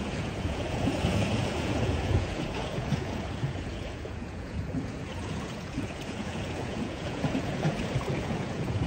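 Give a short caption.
Small sea waves lapping and trickling against shore rocks, with wind rumbling on the microphone in irregular gusts.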